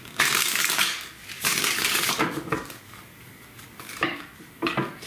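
Tarot cards being handled and shuffled: two rustling bursts of about a second each, starting about half a second in, then a few shorter card rustles near the end.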